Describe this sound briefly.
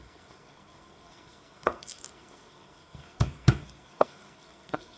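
Kitchen knife chopping garlic on a wooden chopping board: about nine sharp, irregular knocks of the blade striking the board, some in quick pairs.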